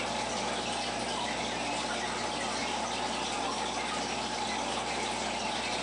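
Steady aquarium water circulation: water running and splashing continuously into the tank, with a faint steady hum beneath.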